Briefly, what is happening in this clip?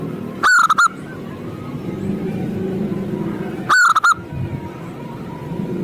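Zebra dove (perkutut) cooing.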